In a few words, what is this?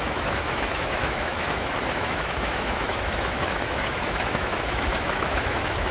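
rain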